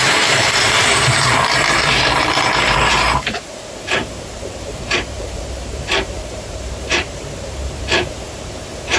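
Hornby 00 gauge Toby model locomotive running on the track, a faint fading hum that stops suddenly about three seconds in as the train halts. After that there are only faint ticks, about one a second.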